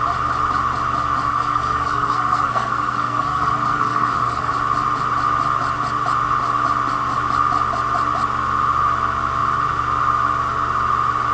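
Small cue lathe running steadily with a constant motor whine as it spins a cue, while the cue's new layered leather tip is worked by hand. A light, rhythmic ticking runs along with it and stops about eight seconds in.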